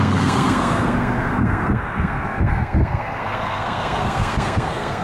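A moving car: a steady rush of road and wind noise over a low rumble, with a few low thumps around the middle.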